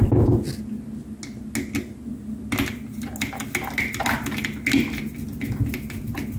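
A screw being driven by hand with a screwdriver into a steering-wheel paddle shifter mount. A few sharp knocks come right at the start, then scattered light clicks and ticks as the screw is turned.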